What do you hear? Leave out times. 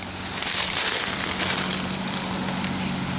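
Footsteps crunching on dry leaves and ground litter.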